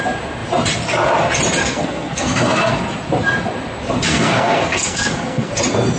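Automatic case packer running, with glass jars clinking along its conveyor. A rush of noise repeats about every one and a half seconds over the steady running sound as the machine cycles.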